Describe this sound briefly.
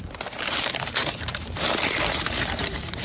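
Newspaper wrapping crinkling, rustling and tearing as it is pulled off a wrapped orchid plant, in irregular crackly bursts.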